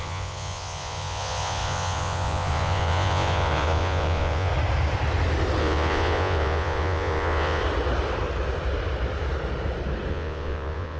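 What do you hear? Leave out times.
Twin turbofan engines of a Boeing 737 business jet: a steady whine at taxi power.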